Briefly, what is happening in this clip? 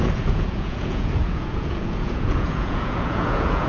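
Wind buffeting the microphone and road noise from riding a bicycle along a road, a steady low rumble.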